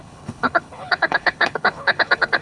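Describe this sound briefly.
Duck quacking of the mallard kind.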